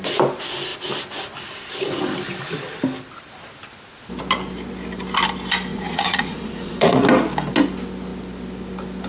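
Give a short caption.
Glass and ceramic bowls clinking and knocking against each other as they are handled and set down, in several short clusters of sharp knocks, over a faint steady hum.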